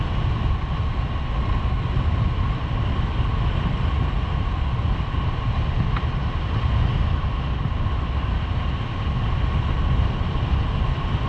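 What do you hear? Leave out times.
Wind rushing over a skier's camera microphone, with skis running on groomed corduroy snow.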